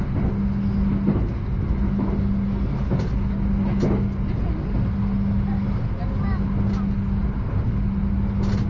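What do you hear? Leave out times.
A passenger train running along the track, heard from inside the carriage.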